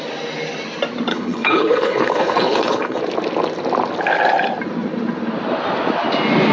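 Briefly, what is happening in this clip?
Water running and splashing as it fills a container.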